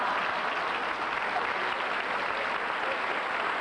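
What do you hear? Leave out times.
Audience applauding with laughter.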